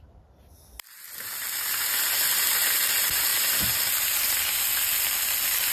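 Pork belly and pork neck slices sizzling on a hot round griddle pan, starting about a second in and building to a steady sizzle that eases slightly near the end.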